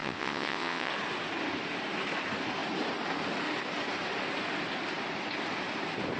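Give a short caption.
Cyclone wind and heavy rain.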